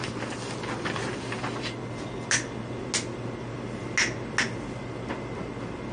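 Four finger snaps, sharp and dry, in two pairs about two and four seconds in, after faint paper rustling near the start.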